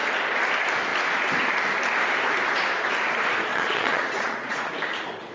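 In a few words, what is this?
audience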